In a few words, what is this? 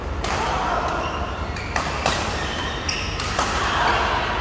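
badminton racket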